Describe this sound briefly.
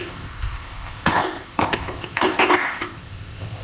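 Homemade pneumatic can crusher being worked again and again: a dozen or more sharp clanks and knocks as the air cylinder's ram is fired down onto aluminium cans and the cans are loaded and knocked out of the steel frame.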